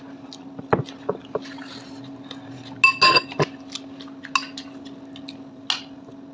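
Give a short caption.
A person eating by hand from a plate: chewing and scattered small clicks.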